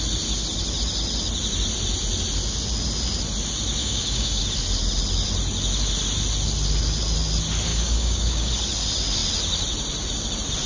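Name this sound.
insects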